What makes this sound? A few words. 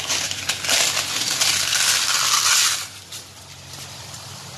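papad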